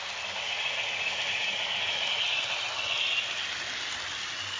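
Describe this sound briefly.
HO scale model train cars rolling past on metal track, a steady rattling wheel-on-rail noise.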